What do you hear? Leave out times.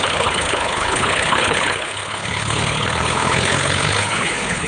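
An engine running loudly.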